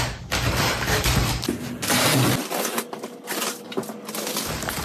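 Box cutter slicing through packing tape on a large cardboard box: faint scraping and scratching with a few light clicks.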